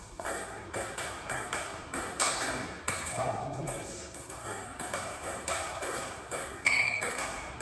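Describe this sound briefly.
Table tennis rally: a celluloid ball clicking back and forth off paddles and the table, a long run of quick, sharp clicks.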